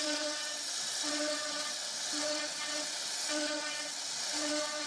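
CNC wood router carving a wooden panel: a steady high hiss from the spindle and the bit cutting wood, with a humming tone that pulses about once a second as the head makes its back-and-forth passes.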